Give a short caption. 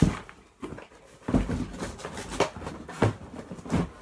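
Things being handled in and around a cardboard box: a run of irregular knocks and thumps.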